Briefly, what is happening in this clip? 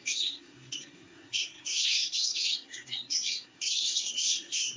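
Many caged lovebirds chirping and squawking together, in repeated high-pitched bursts with short gaps between them.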